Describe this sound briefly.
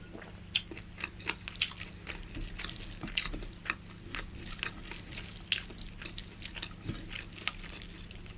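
Close-miked eating by hand: wet chewing, lip smacks and small clicks as rice, fried fish and curry are mixed and eaten.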